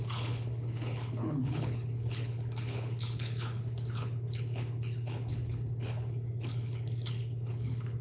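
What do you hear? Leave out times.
Close-up crunching and chewing of crispy fried chicken skin, with sharp crackles scattered irregularly through the bites, over a steady low hum.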